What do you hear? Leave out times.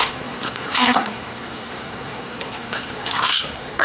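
A baby knocking a wired computer mouse against a laptop keyboard and pressing its keys. The result is irregular plastic clicks, taps and clatters, some coming in quick runs.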